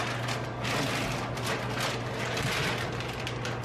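Hot sauce bottle being shaken and squirted onto tortillas: a run of short, irregular hissing splutters, over a low steady hum.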